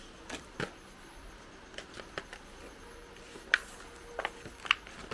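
Hands handling and pulling at a stiff plastic knife package: scattered crinkles and sharp plastic clicks, with two louder snaps nearly four and five seconds in.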